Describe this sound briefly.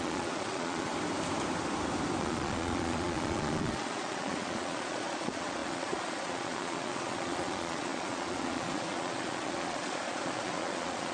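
Steady rushing of river water pouring over a weir, an even unbroken roar.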